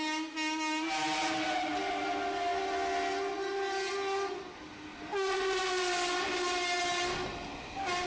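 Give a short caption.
A WAP-4 electric locomotive's horn sounds in several long blasts as an express train passes at speed.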